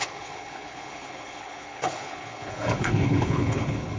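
Wooden pocket sliding door in a travel trailer being pulled out along its track: a click about two seconds in, then a low rolling rumble with a knock about three seconds in.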